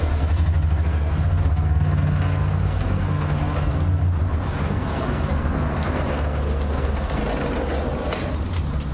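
Motorised roller-shutter garage door rolling up, its motor giving a steady low hum that weakens toward the end as the shutter nears the top.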